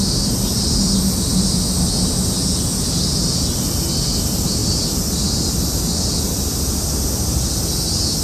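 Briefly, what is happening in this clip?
Outdoor insect chorus: a steady, high-pitched shrilling with a faint regular pulse, over a low rumble.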